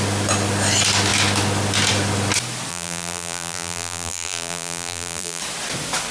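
Two metal teaspoons clinking against each other as they scoop stiff meringue and push it off onto baking paper: light, scattered clicks. A steady low hum runs under the first half and stops about two and a half seconds in.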